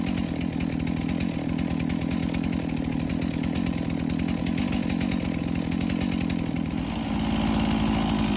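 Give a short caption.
Gasoline chainsaw running steadily.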